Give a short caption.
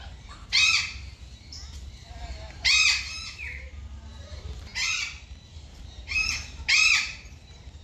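Indian peafowl calling: a long series of short, loud, ringing calls, many of them in quick pairs.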